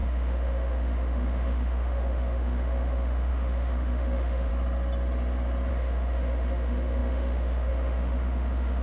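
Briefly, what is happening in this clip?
An engine running steadily at a low, even speed.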